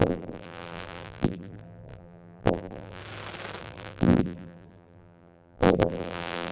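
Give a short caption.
Consumer multi-shot fireworks cake firing shot after shot.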